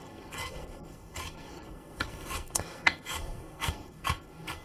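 Chef's knife mincing onion on a plastic cutting board: a quick, uneven run of chopping strokes, about two or three a second.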